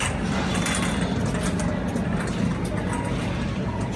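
Supermarket background noise: a steady low hum with scattered sharp clicks and rattles and faint distant voices.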